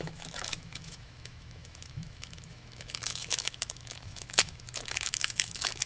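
Foil wrapper of a Magic: The Gathering Commander Legends booster pack crinkling and tearing as it is worked open by hand, a dense crackle from about three seconds in.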